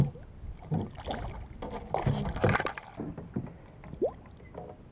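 Water splashing and sloshing as a hand holds a tarpon by the jaw at the surface beside a boat's hull for release, with small irregular splashes and one sharp, louder splash about two and a half seconds in.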